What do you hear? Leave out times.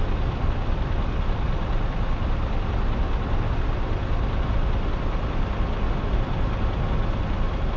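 Traffic idling at a standstill: a steady low engine rumble, with a city bus's engine running alongside and a faint steady hum over it.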